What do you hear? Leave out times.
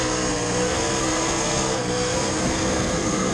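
Winged sprint car's 410 V8 engine at racing speed, recorded onboard.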